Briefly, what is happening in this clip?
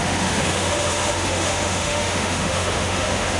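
Multi-crop thresher running steadily while shelling maize, a continuous machine hum with rattling.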